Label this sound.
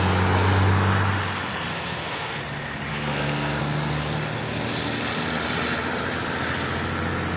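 vehicle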